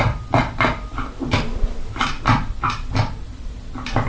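Foot pedal switch of a Sunkko 788H battery spot welder being pressed and released repeatedly: about a dozen irregular clicks and light knocks, with no weld discharge, over a faint low hum.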